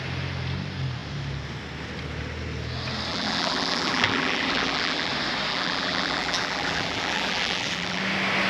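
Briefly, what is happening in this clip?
Car driving slowly along a rain-wet town street.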